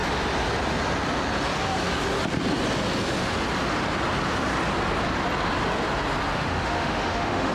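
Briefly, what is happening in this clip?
Steady, loud outdoor street din with a low hum running underneath and no distinct events standing out.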